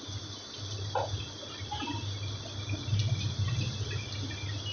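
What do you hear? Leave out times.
Besan (gram-flour) batter pakoras frying in hot ghee: a faint, steady sizzle with scattered small crackles, the crackling that shows the ghee is hot enough.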